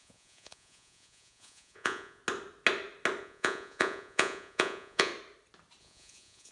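Hammer striking a wooden block held against a connecting rod, nine sharp blows at about three a second with a short ring after each, driving a piston and rod out of the engine block's bore.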